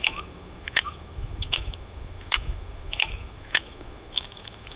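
Two spring-loaded out-the-front pocket knives snapping their blades out and back in: six sharp metallic clicks, about one every three-quarters of a second.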